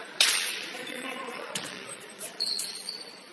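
Sharp impacts from a basketball game ringing out in a large gym: one loud crack about half a second in and a weaker one about one and a half seconds in, over distant voices, with a brief high squeak about two and a half seconds in.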